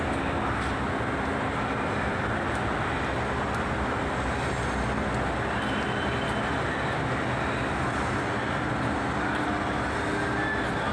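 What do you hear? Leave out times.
Steady background road-traffic noise with a low, even hum running under it, and a few faint light clicks.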